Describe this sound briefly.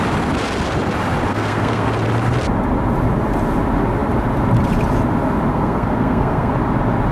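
Road and traffic noise in a road tunnel.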